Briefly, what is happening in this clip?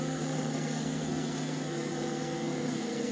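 New Holland LS170 skid steer's diesel engine running steadily under load, its pitch dipping and shifting briefly several times as the loader works.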